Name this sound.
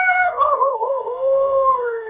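cry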